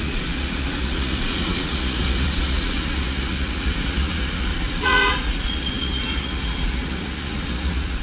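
Steady low road and engine rumble inside a moving car, with one short vehicle horn toot a little past halfway.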